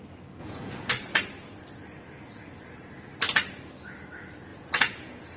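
Short sharp clicks from work at an electrical breaker panel with a meter probe: a pair about a second in, another around three and a half seconds and another near five seconds. A faint brief tone sounds just after four seconds.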